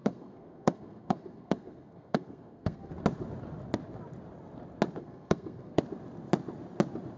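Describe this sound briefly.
Aerial fireworks display.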